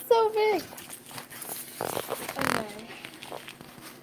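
A short high-pitched voice sound with falling pitch in the first second, then a rustle about two seconds in as a toy doll's disposable diaper is handled.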